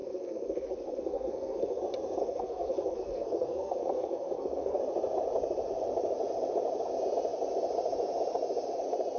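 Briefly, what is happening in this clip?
Radio-controlled model trucks running, a steady rattling drone.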